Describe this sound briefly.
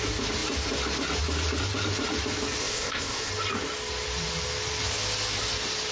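Margarine sizzling in a small frying pan while a metal spatula scrapes and spreads it around the pan in quick strokes.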